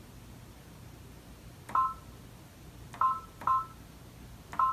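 Baby Lock Destiny II sewing and embroidery machine's touchscreen beeping as letters are tapped in with a stylus: four short two-tone key beeps, irregularly spaced, the first about two seconds in and the other three over the next three seconds.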